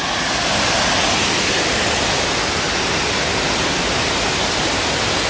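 Steady rushing roar of a waterfall, a broad even wash of water noise that grows slightly louder about half a second in.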